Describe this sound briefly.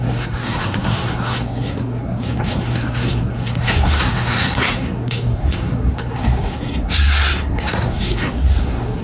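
Paper rustling and soft handling noises as a paperback book is picked up, opened and its pages turned, with a few soft bumps.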